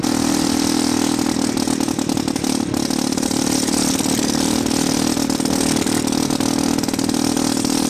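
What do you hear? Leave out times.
Small motor scooter engine running steadily under way.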